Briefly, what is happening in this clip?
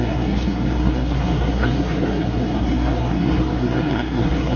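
Steady hum of an electric motor or fan running, with a few light clicks and knocks from kitchen work over it.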